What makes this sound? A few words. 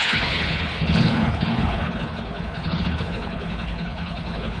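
motorcycle engine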